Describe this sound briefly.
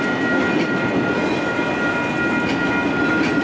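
Freight train of autorack cars rolling past at steady speed: a continuous rumble of wheels on the rails. Steady high ringing tones sit over it from the level-crossing bell.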